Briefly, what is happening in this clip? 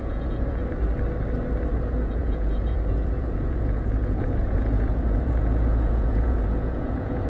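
A car driving at road speed, heard from inside the cabin: a steady low rumble of engine and tyre noise.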